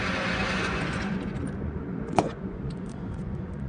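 Motorised target carrier on an indoor range running as it brings a paper target back up the lane, its hum easing off a little over a second in. A single sharp knock comes about two and a half seconds in.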